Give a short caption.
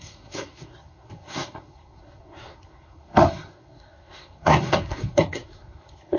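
Axe chopping firewood on a chopping block: sharp single blows of the axe into wood.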